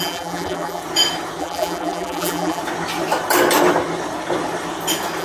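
A cockatiel clambering about its wire cage makes small clicks and taps on the bars, perch and hanging toy, a few of them with a slight metallic ring. A louder, brief rustling clatter comes about three and a half seconds in.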